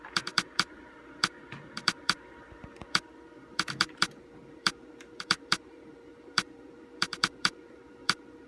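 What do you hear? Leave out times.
Monitor's front-panel menu buttons clicking, pressed singly and in quick runs of two or three, stepping the on-screen green colour level up and down. A steady hum runs underneath.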